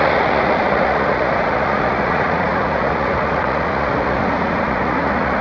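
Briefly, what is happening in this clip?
Diesel multiple unit pulling away and running off into the distance.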